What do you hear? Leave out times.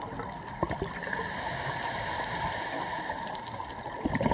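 Scuba diver breathing through a regulator underwater.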